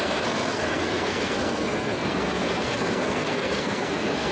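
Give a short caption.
A freight locomotive's multi-chime air horn sounds in several blasts.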